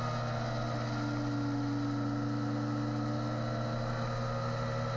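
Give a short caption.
Onboard sound of a Yamaha YZF-R3's parallel-twin engine running hard down a straight, its pitch held fairly steady with slow small rises and dips, under a constant low rush of wind on the microphone.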